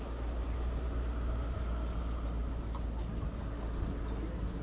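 A songbird sings a run of short, high chirps alternating between two pitches, starting about halfway in, over the steady low rumble of the boat under way with wind on the microphone.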